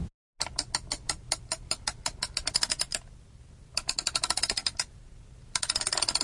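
A run of sharp clicks that come closer and closer together over about three seconds. After a pause there are two fast rattling runs of clicks, each about a second long, like typewriter keys.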